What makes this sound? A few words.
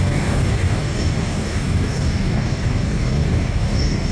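train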